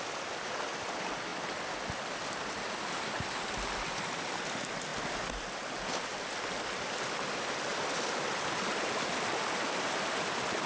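Rain-swollen spring creek running full, fast water rushing and churning over the rocks in a steady wash of sound. It grows a little louder near the end as the water comes closer.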